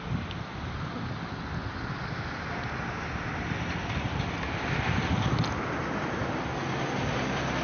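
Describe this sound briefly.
Freight train coal cars rolling past on the track.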